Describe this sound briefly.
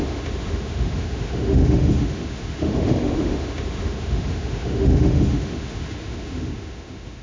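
Thunderstorm: low rolling rumbles of thunder over steady rain.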